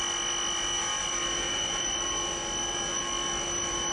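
Propane (LPG) dispenser pump running while a vehicle's gas tank is filled: a steady high-pitched whine of several held tones.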